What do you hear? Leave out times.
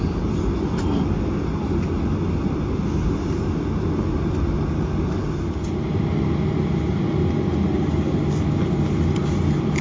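Boeing 737 cabin noise: the steady low rumble of the jet engines and airframe as heard inside the cabin.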